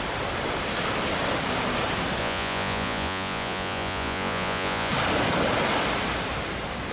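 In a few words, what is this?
sea waves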